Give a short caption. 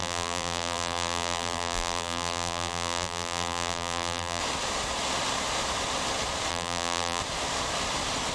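Volvo FMX 460's 13-litre straight-six diesel running steadily at road speed, loud through a broken exhaust that leaves it effectively straight-piped, blended with a constant rush of road and air noise.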